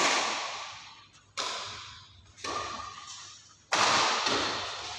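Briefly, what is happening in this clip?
Badminton rackets striking a shuttlecock in a rally.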